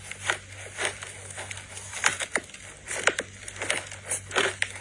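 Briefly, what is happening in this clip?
Close-miked biting and chewing of chunks of purple frozen crushed ice: a dense run of sharp, irregular crunches and crackles as the ice breaks between the teeth.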